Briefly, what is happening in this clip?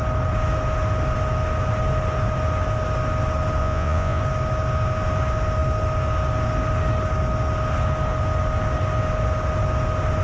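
Wind buffeting the onboard camera's microphone of a flying FPV aircraft, with a steady high whine that holds one pitch throughout.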